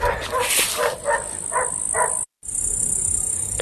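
A dog barking about five times in quick succession, short pitched barks roughly a quarter second apart.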